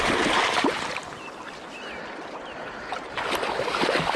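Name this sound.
fly reel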